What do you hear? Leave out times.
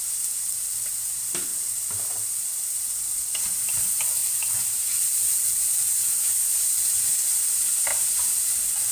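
Chopped vegetables sizzling in oil in a hot wok with a steady hiss, while a wooden spatula stirs them and taps and scrapes the pan in short ticks.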